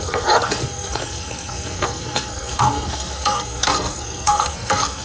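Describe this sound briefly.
Shredded cabbage and carrots frying in a large pan with a low, steady sizzle.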